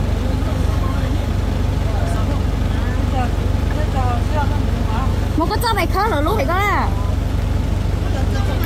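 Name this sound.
tractor engine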